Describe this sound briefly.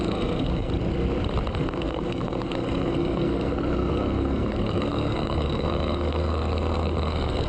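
Small four-stroke single-cylinder Honda kart engine of a Cadet kart, heard on board, its pitch rising and falling over and over as the kart accelerates and backs off through the corners, with the engines of other karts running close ahead.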